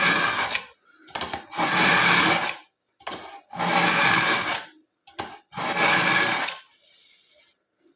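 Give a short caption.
Kitchen knife blade pulled through a manual pull-through knife sharpener.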